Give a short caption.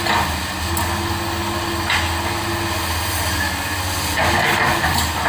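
Komatsu PC200-8 hydraulic excavator's diesel engine running steadily while it digs. Short, sharp clanks and knocks come now and then.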